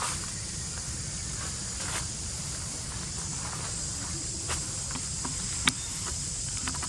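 Steady high-pitched drone of a forest insect chorus, with scattered light crackles of dry leaf litter and twigs and one sharp snap about five and a half seconds in.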